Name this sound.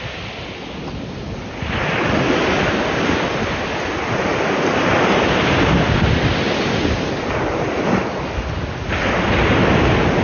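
sea surf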